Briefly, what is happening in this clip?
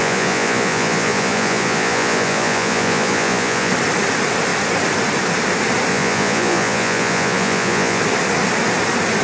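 Water pouring over the spillway of a low river dam: a steady, unbroken rush of falling water.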